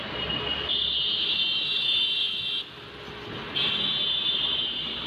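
Road traffic noise heard from inside a car moving slowly in dense traffic, a steady rumble, with a high-pitched buzzing whine over it that stops for about a second midway and then returns.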